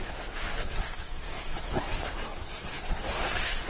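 Water splashing in uneven bursts as a hooked bass thrashes at the surface beside the boat, with wind rumbling on the microphone.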